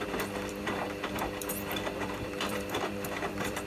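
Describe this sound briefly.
Hoover front-loading washing machine tumbling its drum in the first rinse of a cottons programme: a steady motor hum with irregular clicks and knocks from the wet load turning.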